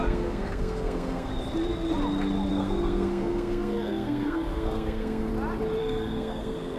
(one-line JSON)
{"title": "Śródmieście, Gdańsk, Poland, at the fountain", "date": "2014-08-13 18:40:00", "latitude": "54.35", "longitude": "18.65", "altitude": "10", "timezone": "Europe/Warsaw"}